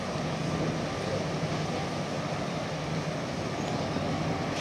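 Mangusta 108 motor yacht's engines running at low speed while she manoeuvres astern into her berth: a steady low hum under a wash of harbour noise.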